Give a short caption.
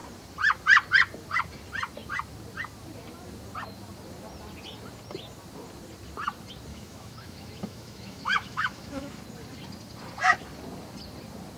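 A flock of domestic ducks quacking in quick runs of short, repeated calls, several clusters of a few to about eight quacks each, with pauses between runs.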